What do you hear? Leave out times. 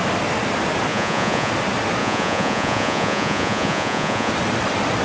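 Steady, even rushing noise of ocean surf and wind, with no distinct wave crashes standing out.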